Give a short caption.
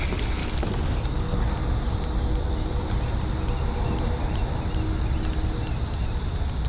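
Steady high-pitched insect chorus with many short, sharp clicks at irregular spacing, over a low rumble.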